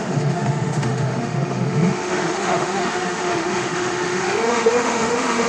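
Blendtec countertop blender running steadily at speed, blending a thick iced drink, its motor pitch wavering a little as the load shifts.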